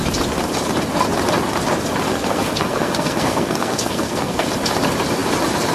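Steady rain: an even hiss with scattered small drops ticking.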